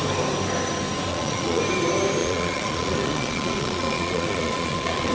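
Steady low rumble and hum of a machinery hall, with a thin steady high tone running through it.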